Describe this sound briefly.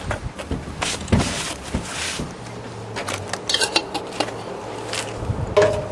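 Scattered clinks, taps and rustling of hands working at the air-intake opening of a wood-gas generator.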